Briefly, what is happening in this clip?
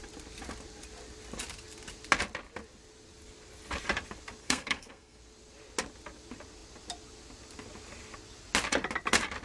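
Wooden dollhouse panel being pried and knocked apart with a hammer: scattered sharp knocks and cracks of wood.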